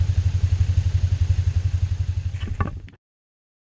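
Motorcycle engine running with an even low pulse, then a brief clatter, and the sound cuts off suddenly about three seconds in.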